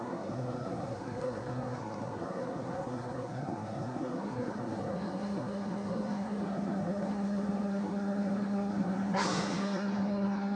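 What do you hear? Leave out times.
Electric passenger trains at a station platform.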